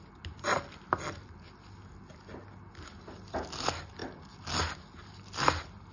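A large kitchen knife crunching through a bundle of dry rice vermicelli against a wooden cutting board. There are about half a dozen separate crisp chops, the first about half a second in, spaced irregularly.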